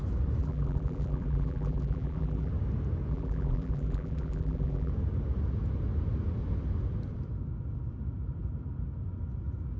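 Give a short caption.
Shinkansen bullet train running, a steady low rumble heard from inside the passenger car.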